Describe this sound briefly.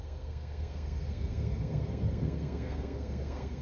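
Sonny's car wash tunnel running, heard from inside a car: a low steady rumble.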